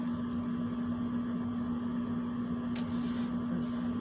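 A steady low electrical hum with a fainter higher tone above it. About three seconds in there is a single click and a short rustle, and another brief rustle near the end, as of a product being handled.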